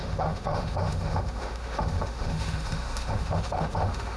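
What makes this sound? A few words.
spoon on pan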